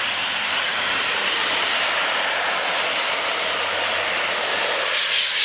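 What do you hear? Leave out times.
Canadair water bombers' engines running loud and steady as the planes fly low overhead.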